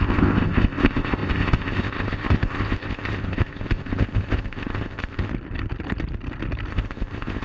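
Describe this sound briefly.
ATV (quad bike) engine running steadily while riding a rough gravel trail, with frequent small knocks and rattles from the bumpy ride.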